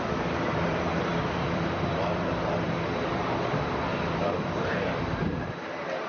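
Roller coaster train rolling along steel track toward the station, a loud, steady rumble that drops away just before the end.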